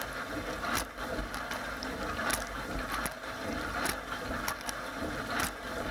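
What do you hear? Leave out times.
Bosch dishwasher running its wash cycle, heard from inside the tub: a steady rush of water spray, broken by frequent sharp ticks as jets and drops strike the racks and the camera.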